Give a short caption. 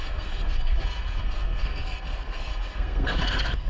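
Aerosol can of weld-through primer spraying in hissing bursts.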